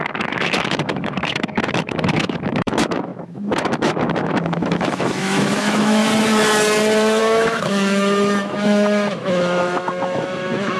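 Rally car engine coming up the road and passing at speed, its note rising and then dropping briefly at gear changes about halfway through and again a second or so later. Gusty wind buffets the microphone at the start and near the end.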